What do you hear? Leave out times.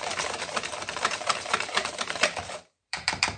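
Wire whisk beating a thick egg-yolk batter by hand in a mixing bowl: fast, rapid clicking and rattling of the wires against the bowl.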